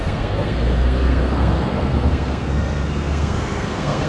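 City street traffic, with a low rumble that swells about a second in and eases before the end, as a vehicle passes close by.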